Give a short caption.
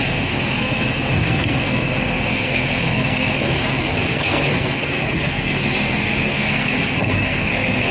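Side-loader garbage truck running steadily while its automated arm lifts and tips recycling bins into the hopper.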